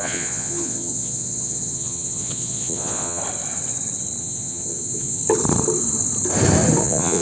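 Insects chirring in one steady, high-pitched drone over farmland, with faint voices in the background in the second half.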